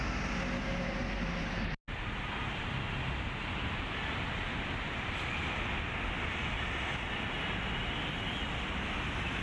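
Loud, steady road-traffic noise: the engines and tyres of passing trucks, a bus and motorcycles. A brief total dropout about one and a half seconds in marks a cut in the recording.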